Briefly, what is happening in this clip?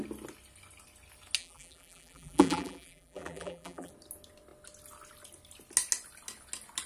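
A toy kitchen sink's faucet trickling water, overlaid with many irregular clicks and knocks of wet plastic toy fruit and vegetable pieces being handled and knocked together, some in quick clusters.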